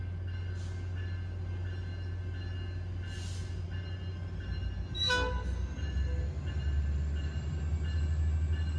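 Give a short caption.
Tri-Rail diesel commuter train pulling into the station: a steady low diesel engine drone that grows louder as it approaches.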